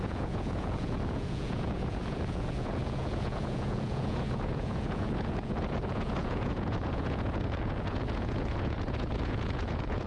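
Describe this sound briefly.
Motorboat under way at speed: a steady engine hum under water rushing and spraying along the hull, with heavy wind buffeting the microphone.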